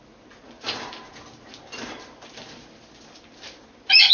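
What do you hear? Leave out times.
Lorikeet bathing in a water dish: several short bursts of splashing and wing fluttering.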